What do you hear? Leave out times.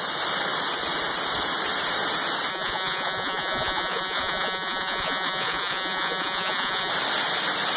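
Tall waterfall spilling down a steep rock face: a steady rush of falling water with a bright hiss, unchanging throughout.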